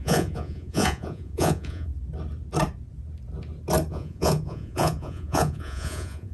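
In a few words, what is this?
scissors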